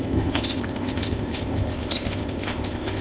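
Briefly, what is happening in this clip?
Cooking oil squeezed from a plastic bottle into an aluminium pot of whole spices, with faint scattered ticks and crackles over a steady low hum.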